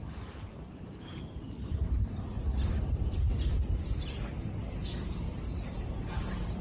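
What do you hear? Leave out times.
Outdoor ambience.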